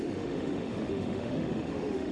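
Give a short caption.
Diesel locomotive hauling a train of coaches past at close range.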